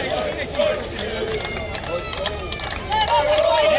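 Murmur of onlookers' voices at a lower level, with a few faint clicks; a man's voice comes in again a little past three seconds.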